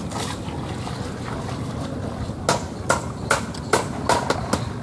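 Small hammer striking a bamboo railing: sharp, evenly spaced blows about two and a half a second, starting about two and a half seconds in, over a low outdoor background.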